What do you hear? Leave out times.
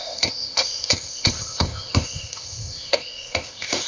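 Stainless knife blade chopping repeatedly into a durian tree's bark, cutting out the blackened, rotting tissue of a stem canker.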